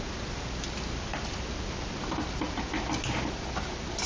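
Aluminium tea kettle at the boil on an alcohol burner: a steady low hiss, with a scatter of light clicks and taps in the second half.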